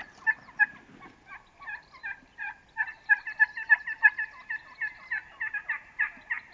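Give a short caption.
A flock of Gould's wild turkeys calling, in quick runs of short repeated notes that go on almost without pause.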